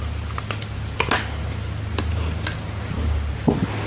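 Plastic drink bottle being turned in the hands as fishing line is wound onto it: a few sharp plastic clicks and taps, the loudest about a second in and a duller knock near the end, over a steady low hum.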